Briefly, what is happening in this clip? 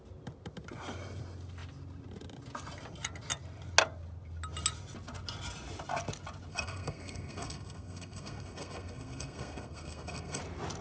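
Scattered metallic clicks and clinks of a combination wrench against the coolant temperature sensor and the engine block, as the sensor is being tightened by hand in a cramped engine bay.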